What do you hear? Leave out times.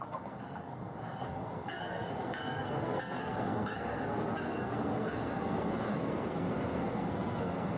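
Electric passenger train passing through a station, its wheels clicking over the rail joints.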